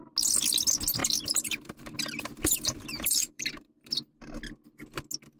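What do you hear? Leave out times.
Bursts of rustling with scattered clicks and squeaks as children move about on a bed and shift the bedding, over a low steady hum.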